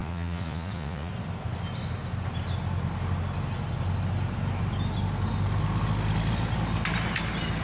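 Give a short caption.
Fendt 820 tractor engine running steadily as the tractor drives across the field towing a rotary hay rake, growing louder as it approaches.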